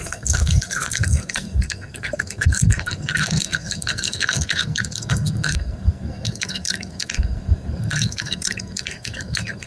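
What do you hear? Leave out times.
A cat chewing and biting pieces of raw squid close to the microphone.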